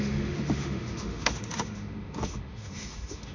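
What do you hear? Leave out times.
A road vehicle passing.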